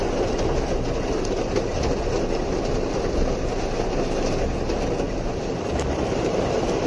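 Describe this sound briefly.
Fast-flowing floodwater rushing across a flooded street in heavy rain: a loud, steady rushing noise.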